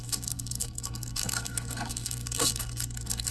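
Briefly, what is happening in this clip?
Foil wrapper of a football trading-card pack crinkling and crackling as fingers pick at it and tear it open.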